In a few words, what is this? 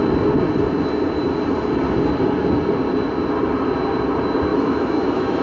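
tram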